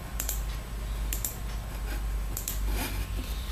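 A few sharp clicks of a computer mouse button, mostly in quick press-and-release pairs, over a steady low hum.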